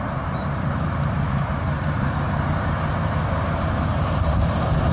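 Distant LNER A4 Pacific steam locomotive, No. 60009 Union of South Africa, approaching at speed: a low steady rumble that slowly grows louder.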